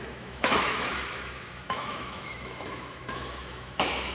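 Badminton rackets hitting a shuttlecock in a rally: four sharp smacks about a second and a half apart, the loudest about half a second in, each ringing on in a large hall.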